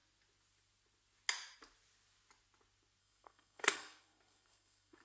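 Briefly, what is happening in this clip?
Scattered light plastic clicks, knocks and rattles as the brush roll and its plastic cover are handled on the underside of a Vorwerk Kobold VR200 robot vacuum.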